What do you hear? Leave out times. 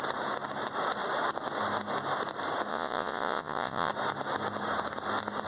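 Fireworks finale: many aerial shells bursting at once, their crackling stars giving a dense, continuous crackle of rapid pops.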